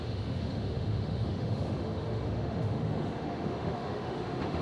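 Steady low rumble of outdoor city ambience, with no distinct event standing out.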